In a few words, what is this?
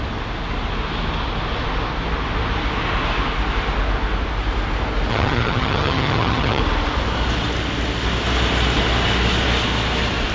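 traffic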